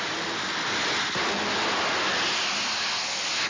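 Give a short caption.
Hybrid rocket engine firing on a trailer-mounted static test stand.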